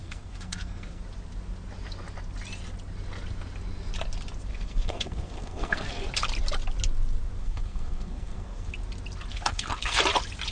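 Wet privy fill being dug through, with scattered clicks and scrapes and the dripping and sloshing of liquid muck, over a steady low hum. Two louder noisy stretches of digging come about midway and near the end.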